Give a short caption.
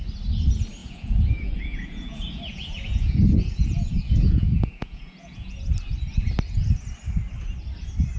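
Small birds chirping and singing in many short, quick calls.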